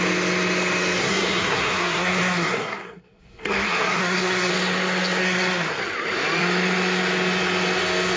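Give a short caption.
Stihl carving chainsaw running at high revs while cutting wood, trimming bark and roughing out a tail on a small log. It runs in four long bursts with short breaks between them.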